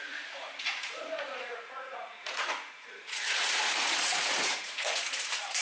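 Plastic packaging of a stack of tortilla wraps rustling and crinkling as it is handled, loudest from about three seconds in.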